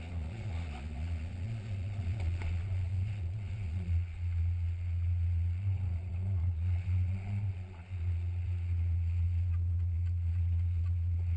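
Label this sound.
jet ski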